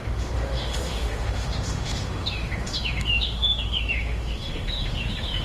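Songbirds singing from the bankside trees: a fast run of short, high chirping notes, over a steady low rumble.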